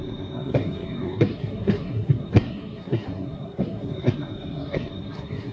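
Indian Railways passenger coach rolling slowly on track: about ten irregular clacks and knocks from the wheels and running gear over a steady rumble, with a thin high whine held throughout.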